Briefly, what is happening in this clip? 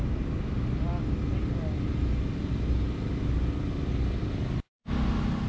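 Dirt-track modified race car's engine idling with a steady low rumble.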